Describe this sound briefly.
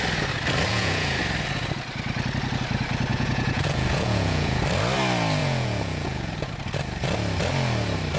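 Yamaha MT-07's 689 cc parallel-twin engine with its stock exhaust, running at idle and revved several times. The revs rise and fall back to idle with each blip of the throttle.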